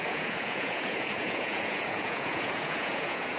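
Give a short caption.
Sea water washing against a rocky shoreline.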